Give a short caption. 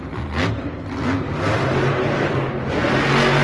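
Monster truck engine revving hard, its pitch climbing and dropping again and again.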